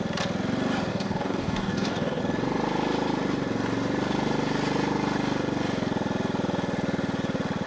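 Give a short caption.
Motorcycle engine running steadily as the bike rides along.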